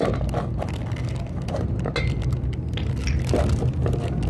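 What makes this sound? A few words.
plastic sheet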